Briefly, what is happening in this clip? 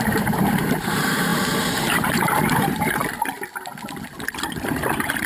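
Scuba diver's regulator breathing as heard by an underwater camera.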